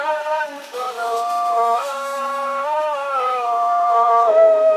Bamako, Mali - Mosquée Mohamoud Dicko - Bamako
Bamako - Mali
Quartier de Badala Bougou
Mosquée Mohamoud Dicko
Appel à la prière de 4h30 AM